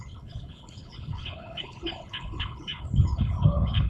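A bird chirping over and over in short, evenly spaced calls, about four a second, with a low rumble underneath from about three seconds in.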